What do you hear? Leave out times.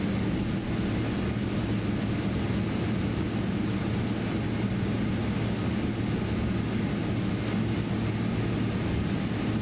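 Cabin noise of a Boeing 777-300ER airliner taxiing: a steady low hum and rush from the engines at taxi power and the cabin air.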